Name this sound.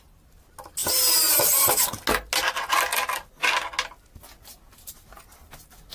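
drill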